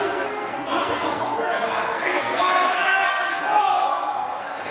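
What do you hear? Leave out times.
Indistinct voices of players and spectators calling and chattering, echoing in a gymnasium, with scattered knocks of sticks and ball on the hardwood floor.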